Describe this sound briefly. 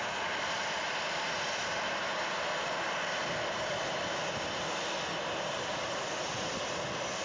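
Boeing 737's CFM56 jet engines running steadily at taxi power while the airliner turns on the runway, an even jet rush with a faint high whine.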